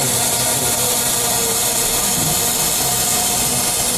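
CNC router's spindle motor running steadily with a high hiss and a faint steady whine while its bit cuts a circle into pink foam insulation board.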